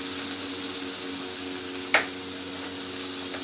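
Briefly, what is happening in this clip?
Burgers sizzling as they fry in a pan on a gas hob.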